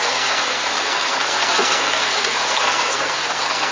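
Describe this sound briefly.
Pontoon boat under way: its outboard motor running with a steady low hum, under a constant rush and trickle of water along the pontoons.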